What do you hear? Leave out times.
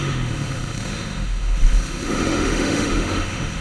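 Enduro motorcycle engine riding off-road, its revs rising and falling constantly as the rider works the throttle.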